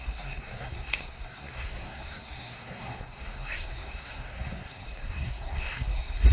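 Rural paddock ambience: a steady high-pitched insect drone with a few short, faint bird chirps, over a low rumble of wind on the microphone that swells at the start and again near the end.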